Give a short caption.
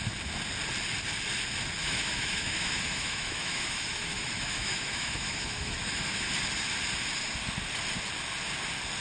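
Wind buffeting the microphone of a camera on a boat under way, with water rushing and splashing against the hull. A steady, unbroken noise with no clear engine note.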